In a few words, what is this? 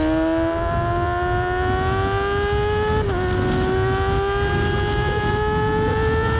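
motorcycle engine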